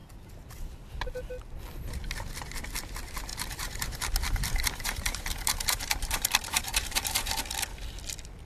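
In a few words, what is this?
sand scoop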